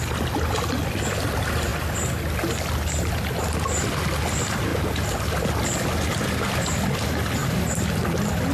Soundscapes > Nature
Corfu - Southern Beach - Waves Lapping, Boats Engines, Birds, Distant People
Field-recording made in Corfu on an iPhone SE in the summer of 2025.
boats, corfu, lapping, nature, seaside, waves